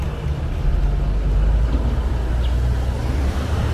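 Steady low rumble of passing road traffic in a city street, with general street noise over it.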